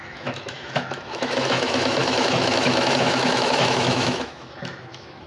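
Domestic sewing machine stitching lace onto cotton fabric in one run of about three seconds, a fast even stitching rhythm that stops abruptly. A few sharp clicks come before it, in the first second and a half.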